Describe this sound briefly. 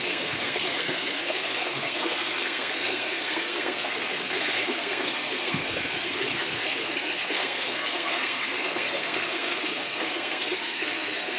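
Steady rush of water pouring and splashing into a saltwater fish tank, the return flow of its sump pump circulation.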